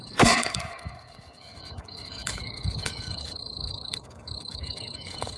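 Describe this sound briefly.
A homemade gun-cotton (nitrocellulose) powered PVC rocket launcher firing a cardboard-tube rocket.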